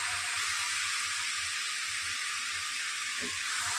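Steady sizzling hiss of the hot, cooked-down grated bottle-gourd sweet (lauki mithai) in the kadhai on the stove.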